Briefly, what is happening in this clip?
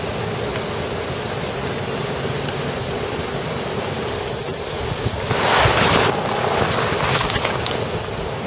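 Wind rushing steadily through bare trees and over the microphone.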